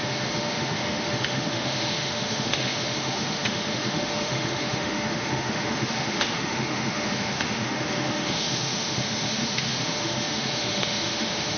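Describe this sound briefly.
Sliced shallots, garlic, tomato and chilli stir-frying in oil in a wok, with a steady sizzling hiss.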